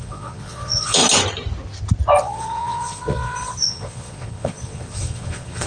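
Lurcher whining: one long, steady, high whine about two seconds in, preceded by a brief sharp noisy burst.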